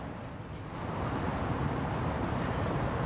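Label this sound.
street traffic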